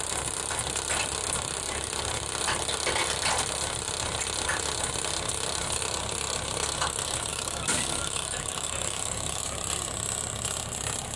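Tractor-drawn trenching machine at work in sandy soil: the tractor engine runs steadily under load beneath a continuous mechanical rattling and clattering from the trencher. One sharp knock stands out about seven and a half seconds in.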